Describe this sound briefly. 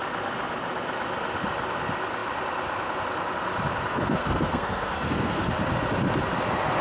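Scania R500's V8 diesel engine running as the truck drives slowly toward and past, growing steadily louder as it nears.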